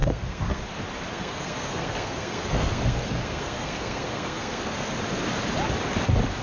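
River water rushing and churning through a small rapid around a tandem kayak, a steady rush with wind buffeting the microphone. A couple of short low thumps come just after the start and again near the end.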